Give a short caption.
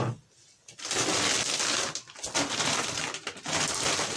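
A shopping bag rustling and crinkling as produce is handled and taken out, in three long bouts.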